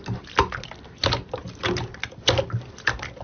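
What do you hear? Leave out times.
Clear, watery slime being pressed and kneaded by hand, making quick irregular wet clicks and squelching pops.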